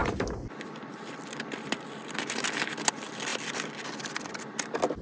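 Scissors cutting a sheet of paper along a long diagonal line: a run of short, crisp snips with the paper rustling, from about a second in until near the end.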